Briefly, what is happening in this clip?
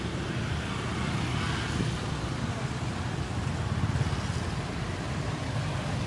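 Steady street traffic noise: a low, continuous rumble of passing road vehicles.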